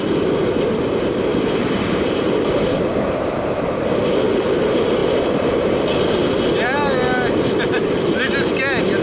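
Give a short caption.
Wind rushing over the camera microphone in flight under a tandem paraglider, steady.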